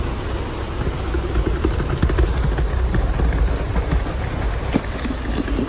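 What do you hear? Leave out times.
Concrete mixer truck's diesel engine running steadily while wet concrete slides down the steel chute into a post hole.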